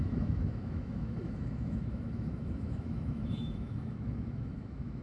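Low rumble of a distant SRT Red Line electric commuter train (Hitachi EMU) moving away, easing off after about a second. A brief high chirp about three and a half seconds in.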